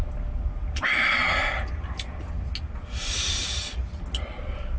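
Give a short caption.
A person slurping ramen noodles.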